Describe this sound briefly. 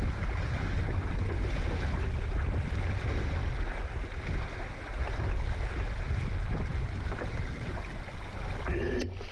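Wind buffeting the microphone of a camera mounted on a Laser 2 dinghy, over the rush and splash of water along the hull as the boat sails through chop.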